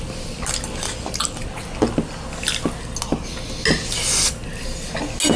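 Spoons and forks clinking and scraping on ceramic dinner plates as people eat, with scattered light clicks and a few louder clinks near the end.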